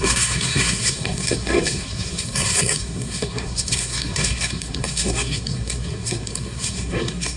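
Puppy biting and chewing a slice of apple held in a hand, with faint irregular crunches and wet clicks. A brief louder noise comes near the end.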